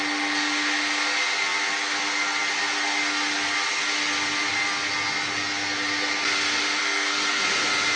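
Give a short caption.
Electric vacuum cleaner motor running steadily, an even whirring hum with a whine over it.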